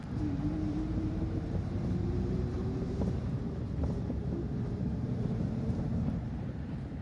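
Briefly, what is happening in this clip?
City bus interior on the move: a steady low engine and road rumble.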